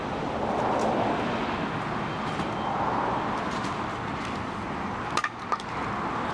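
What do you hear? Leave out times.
Steady outdoor traffic noise that swells gently a couple of times.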